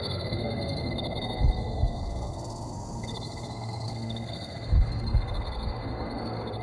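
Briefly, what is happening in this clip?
Crickets chirping in steady, evenly pulsed trills over a low background rumble.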